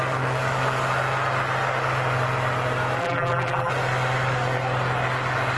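Diesel engine of a Case IH farm tractor running flat out under heavy load while pulling a weight sled, a loud, steady drone that holds one pitch.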